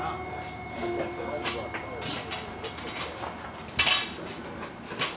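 Metal clanks and clinks of a loaded barbell and its plates being handled, with two sharper strikes, one about three and a half seconds in and one near the end, over faint voices in the room.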